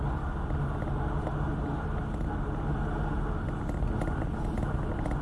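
Car driving along a road: a steady rumble of engine and tyre noise.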